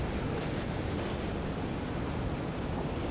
Ploumanach, lighthouse, France - Heavy waves on a rock [Ploumanach]
les vagues s'écrasent contre les rochers. distance moyenne.
The waves crash against the rocks. average distance.
April 2019.
22 April 2019, 14:21